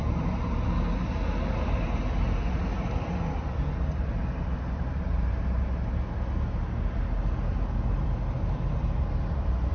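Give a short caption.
Road noise inside a vehicle's cabin at highway speed.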